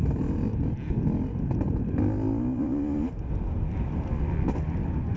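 Motocross bike engine revving hard, its pitch rising and falling as the rider works the throttle through the turns, heard close from the bike itself over a constant rush of noise.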